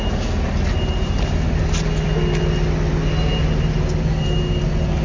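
Steady low engine rumble of an idling motor vehicle, with a constant low hum, a faint high tone that comes and goes and a few light clicks.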